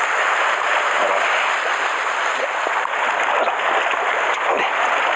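Sea water washing and splashing against shore rocks, a steady rushing wash, with a single sharp click a little after two and a half seconds in.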